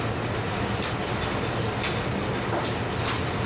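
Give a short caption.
Steady mechanical rumble and hum of a push boat's engine heard inside its galley, with scattered clicks and clinks of kitchen utensils.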